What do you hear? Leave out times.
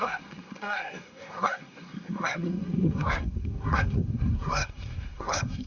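Canada goose honking.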